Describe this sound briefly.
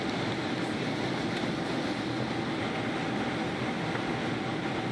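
Steady cabin drone of a Boeing 767-300ER in flight on approach: engine and airflow noise heard inside the cabin from a window seat by the wing, at an even level throughout.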